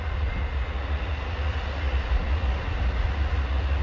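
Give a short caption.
Amtrak GE Genesis P42DC diesel-electric locomotive approaching at speed with its passenger train, its engine and the train's running sound growing steadily louder as it comes closer, with a deep low rumble underneath.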